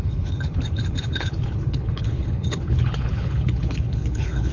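A flat metal blade scraping muck and growth off a hawksbill sea turtle's shell, giving short, irregular scrapes and clicks, over a steady low rumble.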